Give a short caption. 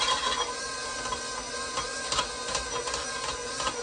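KitchenAid Professional 5 Plus stand mixer running steadily with its dough hook turning through a stiff rye dough, a constant motor-and-gear whine.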